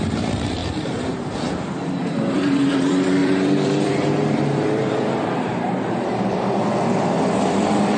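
Pre-war racing car engine at speed: a car passes close by, then an engine note rises steadily as it accelerates and holds high.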